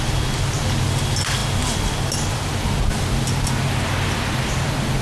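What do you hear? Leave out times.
Scattered sharp clicks and knocks of tent frame poles being handled and fitted together.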